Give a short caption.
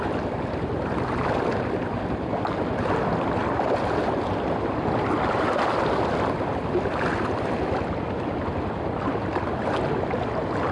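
Choppy seawater lapping and splashing against rocks close to the microphone: a steady rushing wash of water.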